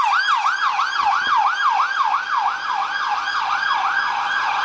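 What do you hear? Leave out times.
Police car siren on a rapid yelp, its pitch sweeping quickly up and down.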